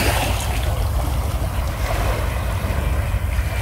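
Wind rumbling on the microphone over small sea waves washing against a rocky shore.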